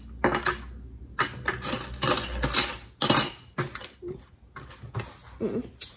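Small plastic Lego pieces clicking and clattering against each other as they are handled and fitted into place. The clicks are irregular and come thickest between about one and a half and three and a half seconds in, then thin out.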